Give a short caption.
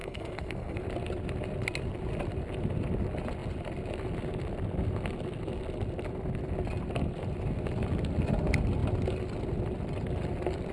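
Montague Paratrooper Pro folding mountain bike rolling along a gravel and dirt trail: steady tyre and drivetrain noise, with scattered sharp clicks and rattles as it jolts over bumps.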